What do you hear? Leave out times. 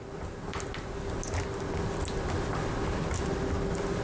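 A metal fork stirring instant noodles in hot water in a plastic bowl.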